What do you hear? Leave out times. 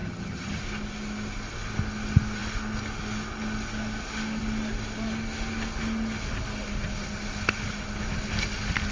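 Twin Evinrude outboard motors running at speed: a steady drone under a rush of wind and water across the microphone.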